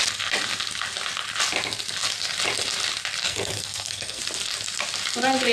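Moringa leaves sizzling in hot oil in a clay pot. The sizzle is loud for the first half-second, then drops quieter, with the scrape and clicks of a wooden spatula stirring the leaves.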